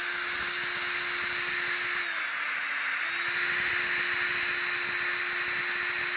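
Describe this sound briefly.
Homemade electric ducted fan, doubled computer-fan blades driven by a brushed 12T motor from a Traxxas Bandit, run up from a servo tester.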